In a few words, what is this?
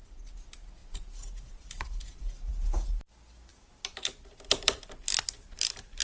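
wiring work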